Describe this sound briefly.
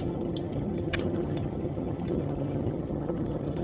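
Beech wood blocks burning in a solid-fuel boiler's firebox in a settled, steady burn.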